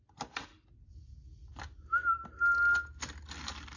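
A single steady whistle note lasting about a second, standing in for the toy engine's whistle as it sets off. Scattered plastic clicks come before it, and the clicks and rattles of toy trains being handled follow it.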